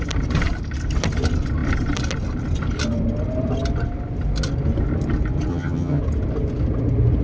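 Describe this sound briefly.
Car driving slowly over a broken, potholed road, heard from inside the cabin: a steady low rumble of tyres and engine, with frequent short clicks and rattles as the car jolts over the rough surface.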